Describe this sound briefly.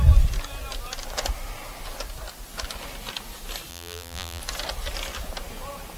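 Distant voices calling out across an outdoor baseball field, with scattered sharp clicks.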